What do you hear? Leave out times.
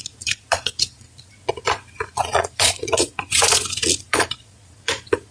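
Plastic serving spoon scraping chopped vegetables across a glass plate and tipping them into a pot of broth: a run of faint, irregular scrapes, clicks and soft plops.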